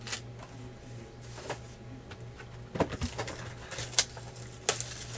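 Scattered light clicks and knocks from plastic card cases and a cardboard card box being handled and set down on a table, over a low steady hum.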